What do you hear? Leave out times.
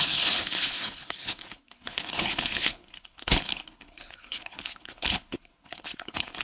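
Kraft-paper courier bag being torn open.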